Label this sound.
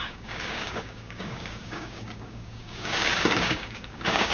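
plastic bag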